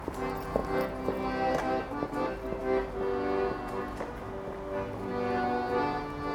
Accordionist outside the Arminius Halle
Often playing beside the entrance to the market hall and saying hello as you pass by.
Berlin, Germany, September 2011